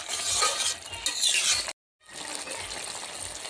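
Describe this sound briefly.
Spatula stirring and scraping diced bottle gourd and shrimp around a metal pan while the curry sizzles, with several scraping strokes.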